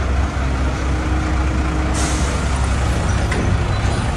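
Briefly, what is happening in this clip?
Dense city traffic: a steady low rumble of idling and crawling car and bus engines.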